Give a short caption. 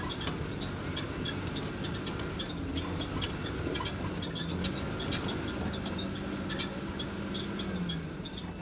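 Solid-axle-swapped Chevrolet S10 Blazer's engine running at low revs as it crawls over rough ground, its note rising and falling with the throttle. Frequent irregular clanks and rattles come from the body and suspension.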